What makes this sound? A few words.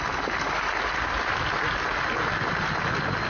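audience applause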